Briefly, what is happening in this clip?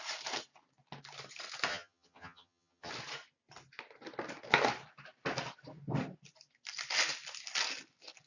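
Trading-card pack wrappers being torn open and crinkled by hand, with cards shuffled, in a run of short, irregular rips and rustles.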